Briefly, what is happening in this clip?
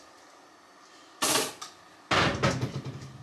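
Kitchen clatter: dishes and metal pots or bowls being handled and set down, with knocks like cupboard doors. About seven separate clanks and knocks, with quiet in between.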